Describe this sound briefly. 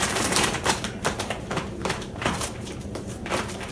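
Plastic-wrapped grocery packs crinkling and rustling as they are handled in and out of a fabric bicycle front bag, with many small clicks and taps.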